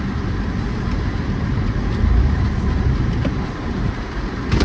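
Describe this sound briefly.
A car's engine running with a steady low rumble.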